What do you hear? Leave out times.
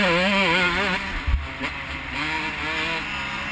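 2012 Husqvarna CR two-stroke motocross bike ridden hard, its single-cylinder engine revving up and dropping back again and again as the rider accelerates, shifts and rolls off.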